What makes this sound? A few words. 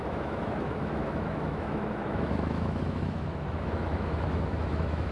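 diesel locomotive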